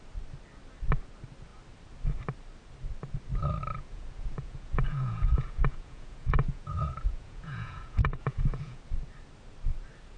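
A climber's boots walking over loose granite blocks, with irregular sharp knocks and scrapes of boot on rock, over uneven low rumbling close to the microphone.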